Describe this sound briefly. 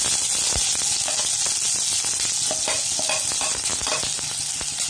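Chopped onion frying in hot tempering oil in a stainless steel kadhai: a loud sizzle that flares as the onion goes in and slowly dies down. Short clicks and scrapes of a spoon stirring against the pan run through it.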